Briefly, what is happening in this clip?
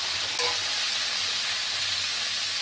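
Cabbage, capsicum and carrot sizzling in hot oil in a kadai while being stir-fried, the flat spatula scraping and clicking against the pan now and then.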